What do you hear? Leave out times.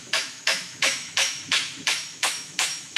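Hammer driving nails into peeled wooden poles: a quick run of ringing blows.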